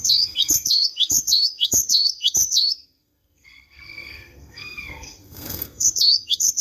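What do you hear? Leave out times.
Cinereous tit singing.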